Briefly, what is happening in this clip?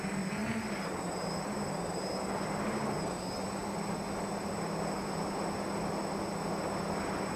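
The brushless motors (SunnySky 980KV) and 10x4.5-inch propellers of an F450 quadcopter in flight, heard from its onboard camera: a steady buzzing hum whose pitch wavers as the motor speeds shift.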